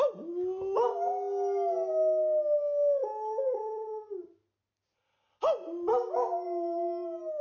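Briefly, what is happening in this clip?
Border Collie howling in four long, wavering phrases that glide up and down in pitch, with short silences between them, and a man's voice howling along with the dog.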